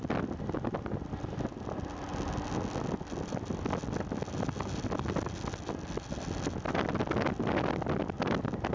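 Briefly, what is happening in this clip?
Aprilia Pegaso 650 Strada's single-cylinder engine running at road speed through bends, mixed with heavy wind buffeting on the microphone. A few louder swells come and go.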